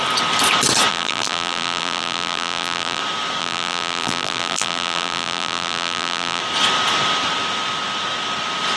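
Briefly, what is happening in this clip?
Trading cards and a torn foil pack wrapper being handled.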